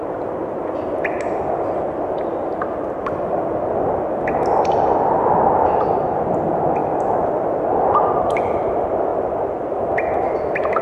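A recorded ambience fading in as an intro between songs: a steady rushing noise with scattered small drip-like clicks and pings.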